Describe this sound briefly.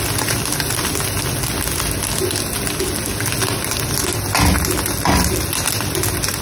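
Egg frying in hot oil in a pan, sizzling steadily as it starts to take light colour. A spatula scrapes and taps against the pan now and then while the egg is broken up and turned.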